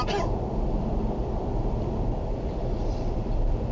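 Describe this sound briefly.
Steady low road and engine rumble inside a Toyota Auris cruising at motorway speed.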